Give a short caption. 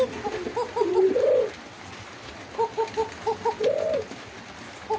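Domestic pigeons cooing.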